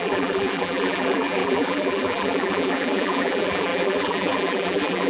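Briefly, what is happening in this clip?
Passenger train of SNCF Corail coaches rolling past along a station platform: a steady rumble and rush of wheels on rails with some clickety-clack.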